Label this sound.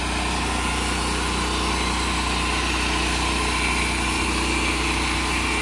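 sawmill engine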